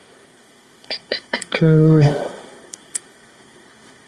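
Several computer mouse clicks: about four in quick succession a second in, then two more near the end. Between them comes a short hummed "hmm" from a man's voice, the loudest sound here.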